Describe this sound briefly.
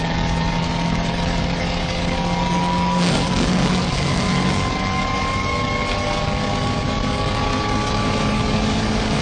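Caterham Supersport's four-cylinder engine pulling at high revs, heard onboard in the open cockpit over heavy wind noise.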